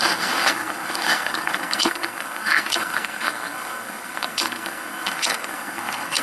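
Handling noise from a phone held in the hand: a few scattered soft clicks and rustles as it is turned and repositioned, over faint outdoor background hum.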